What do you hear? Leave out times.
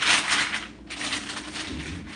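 Hands rubbing and smoothing buttered parchment paper on a sheet pan, giving soft rustling and crinkling in short irregular bursts.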